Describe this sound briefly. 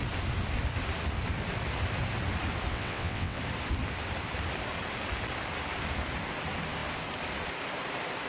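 Heavy rain pouring onto a flooded road, a loud steady hiss.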